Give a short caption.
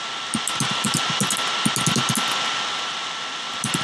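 Typing on a computer keyboard.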